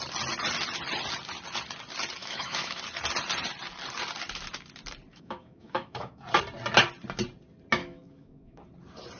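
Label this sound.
baking paper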